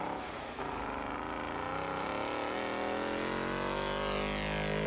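Off-road trucks drag racing on snow, engines at full throttle: the pitch dips briefly about a second in, then climbs steadily as they accelerate hard past, dropping away near the end.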